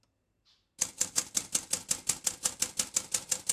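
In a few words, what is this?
typewriter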